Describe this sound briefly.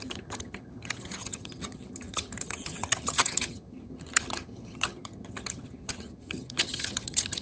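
Plastic bag packaging crinkling and rustling as it is handled and pulled open, in irregular bursts of crackling with short pauses between.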